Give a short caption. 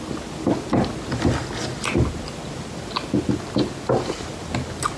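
People chewing soft red velvet cake donut, with scattered wet mouth clicks and smacks at an irregular pace.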